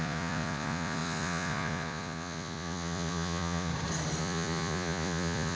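Rice combine harvesters' engines running steadily, a continuous low drone with a hiss over it, as a second combine moves up through the paddy to the one stuck in the mud.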